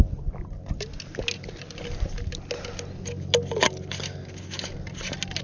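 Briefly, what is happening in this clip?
A clear plastic water bottle handled close to the microphone.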